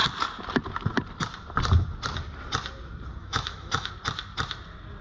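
CYMA SR25 airsoft electric rifle firing rapid semi-auto, a sharp shot about three or four times a second, with a short pause in the middle and a dull thump about one and a half seconds in.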